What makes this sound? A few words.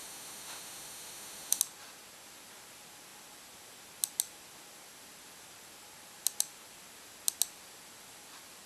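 computer mouse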